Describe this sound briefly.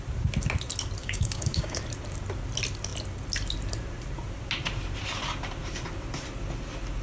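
Thick green dish soap poured onto a long egg-crate foam sponge.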